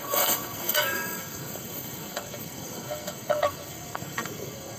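A small metal container being handled: a soft rustle, then a sharp clink about a second in that rings briefly. A few light taps follow, and another sharp click comes near the end.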